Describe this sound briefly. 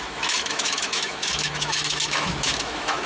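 Automatic aluminium can baler at work.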